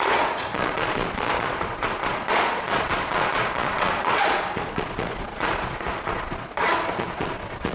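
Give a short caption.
Chef's knife chopping garlic on a cutting board.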